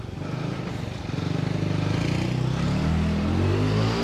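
A motor vehicle passing on the road, its engine growing louder with the engine note rising from about two seconds in.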